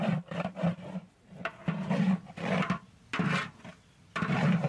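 A long spatula scraping and stirring spices frying in oil in a large aluminium cooking pot, in repeated irregular strokes about one or two a second.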